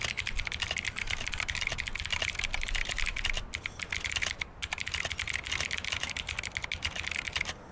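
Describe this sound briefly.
Steady fast typing on a Drevo Calibur 71 mechanical keyboard with Outemu Blue switches: a dense run of loud, clicky keystrokes, broken by a few brief pauses.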